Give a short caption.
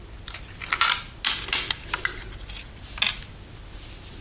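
Hands handling wires and small parts on a paper-covered board.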